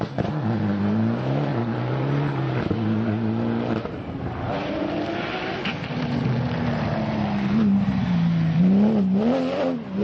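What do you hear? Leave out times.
Rally car engines at stage pace: a Mitsubishi Lancer Evolution's turbocharged four-cylinder revving up and down as it drives through a corner.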